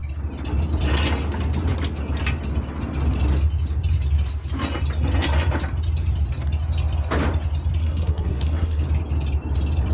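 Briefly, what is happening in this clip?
1933 Ford side-valve V8 idling steadily while driving a Garwood power-take-off winch, with irregular clicks and knocks from the winch gears and ratchet as it works the cable.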